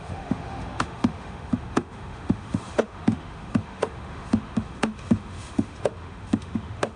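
Hand drumming on the body of an acoustic guitar, played like a bongo: a steady rhythm of slaps and low thumps, about two to three a second.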